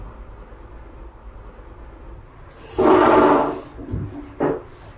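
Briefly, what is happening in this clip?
A room door swung shut.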